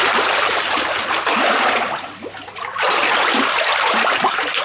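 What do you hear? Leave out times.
Water splashing in a small cement-lined pool as a person shoots out of a slide tunnel into it and moves about in the water. The splashing comes in several surges.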